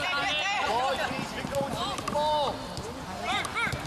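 Shouted calls across a football pitch, several voices in turn, with a couple of sharp thuds of a football being kicked, one about two seconds in and one near the end.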